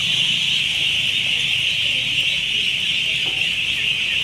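Thousands of young ducks peeping at once, a steady, shrill, unbroken chorus.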